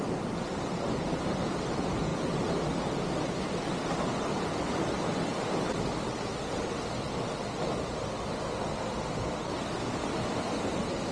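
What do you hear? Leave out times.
Hunua Falls in full flow: a loud, steady rush of falling water with no breaks or distinct events.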